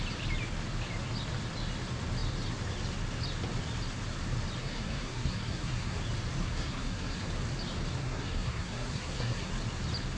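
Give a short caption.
Birds chirping over a steady low outdoor rumble.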